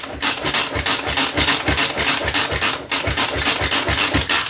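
Manual food processor being pulled again and again to chop jalapenos, each pull a short whirring rasp of the spinning blades, about two to three a second; the pulling stops just before the end.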